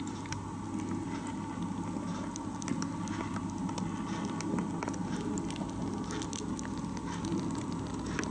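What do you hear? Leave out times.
Achatina (giant African land snails) eating orange flesh: faint, incessant wet chomping, with scattered small clicks as they rasp at the fruit.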